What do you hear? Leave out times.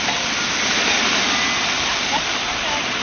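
Sleds sliding over packed snow.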